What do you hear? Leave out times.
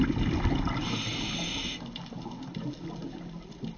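A scuba diver breathing underwater through a regulator.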